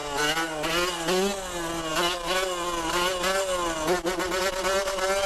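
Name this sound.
dirt bike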